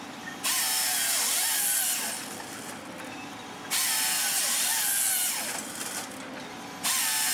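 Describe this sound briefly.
Woody WH40 harvester head's hydraulic chain saw cutting a log to length.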